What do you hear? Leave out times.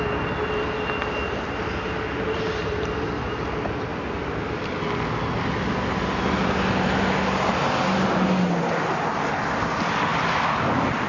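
Double-stack intermodal freight train cars rolling along the track.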